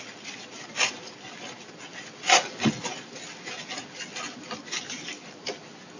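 Soft rustling of a curtain strip being gathered and pressed by hand against a cardboard shoebox, with a few faint taps and clicks.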